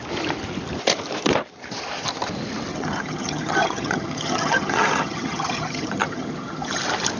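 Two sharp knocks, the louder one about one and a half seconds in, then steady wind and water noise over choppy open water.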